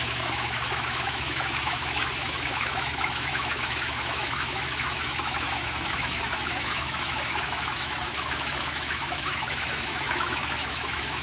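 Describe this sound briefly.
Water pouring steadily from a pipe into a koi tank, splashing and churning the surface.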